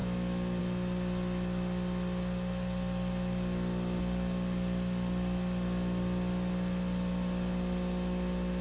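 Steady electrical mains hum with a stack of even overtones, unchanging throughout; no other sound.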